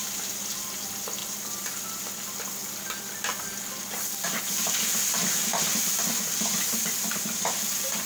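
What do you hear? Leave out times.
Chopped onion and garlic sizzling in hot oil in a metal wok while being sautéed, with a metal spoon clinking and scraping against the pan at irregular intervals.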